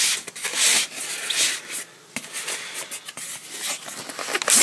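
Cardboard of an AirPort Extreme retail box rubbing and scraping as the box is slid open from the side, in short bursts, with the loudest scrape about four and a half seconds in.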